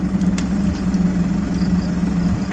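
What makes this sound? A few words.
chain binder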